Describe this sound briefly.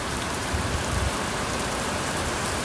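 Steady rain falling on wet pavement, with a few sharper drop hits close by.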